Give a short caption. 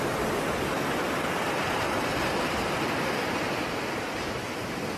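Ocean surf: waves washing in as a steady rushing noise that swells and fades in three long, slow surges.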